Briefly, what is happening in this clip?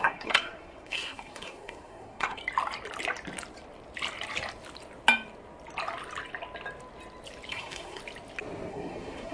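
Water poured from a drinking glass onto sugar-covered figs in an enamel basin, in repeated short pours that splash and dribble.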